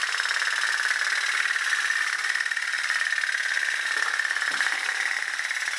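Candle-powered pop-pop steam boat running in the water, making a rapid, steady putt-putt rattle.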